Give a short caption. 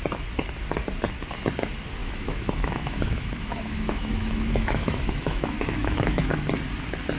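Footsteps on a wet paved path, with raindrops pattering in irregular taps over a steady hiss of rain.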